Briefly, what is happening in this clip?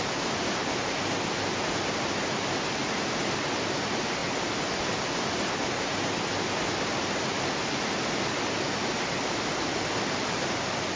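Waterfall pouring down a rock face: a loud, steady rush of falling water.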